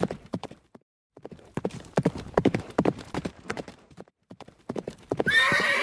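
Horse hooves galloping in quick groups of beats, breaking off briefly about half a second in and resuming. A horse whinnies loudly from about five seconds in.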